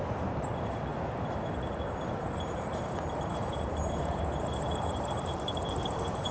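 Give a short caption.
Steady outdoor background noise.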